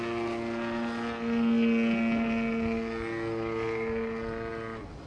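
O.S. 33 cc single-cylinder gasoline two-stroke engine and propeller of a radio-controlled Extreme Flight MXS aerobatic plane running steadily in flight, fitted with a canister muffler. The engine note swells a little about a second in and falls away sharply near the end.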